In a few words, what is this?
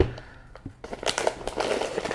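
plastic bag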